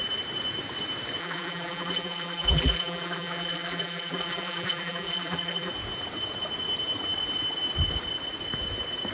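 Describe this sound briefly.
Steady, high-pitched drone of insects, several pitches held unbroken over a soft hiss, with a few short low thumps.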